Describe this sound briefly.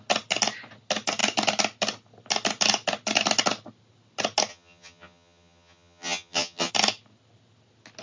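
Keys of a desktop calculator pressed in quick runs of clicks, adding up a column of figures.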